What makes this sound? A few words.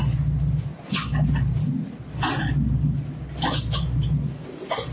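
machine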